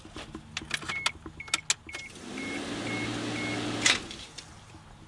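Toyota Celica AllTrac starter motor whirring for just under two seconds, its pitch rising and then holding, before it cuts off without the engine catching. Before that there are clicks from the key and ignition, and a warning chime beeps about twice a second.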